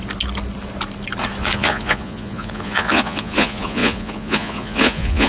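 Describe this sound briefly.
Close-miked mouth sounds of someone chewing a mouthful of spicy jjajang stir-fried instant noodles.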